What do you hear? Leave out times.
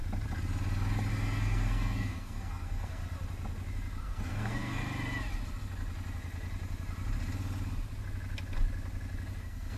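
Can-Am ATV engine running while riding a dirt trail.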